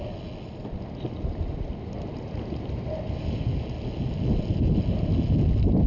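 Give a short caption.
Wind buffeting the microphone of a camera riding on a moving recumbent trike.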